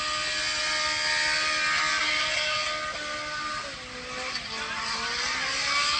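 Drift truck's engine held at high revs while the truck spins donuts, with spinning tyres hissing and squealing. The revs hold steady at first, then dip and climb again about halfway through.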